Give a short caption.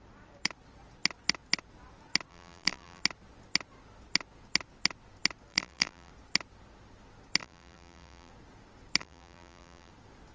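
Computer mouse button clicking about twenty times, each a single short, sharp click. The pace is irregular.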